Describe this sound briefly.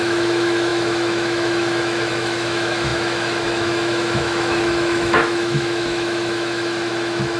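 Ridgid shop vac running steadily with a floor nozzle, sucking debris off a wood floor: a constant motor hum over the rush of air.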